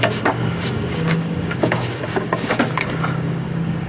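Irregular light clicks and scrapes of a Fiat 500 1.4-litre engine's oil filter housing cap being turned by hand to start its threads, over a low steady hum.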